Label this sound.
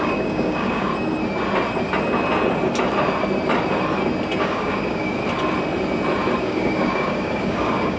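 concrete pump engine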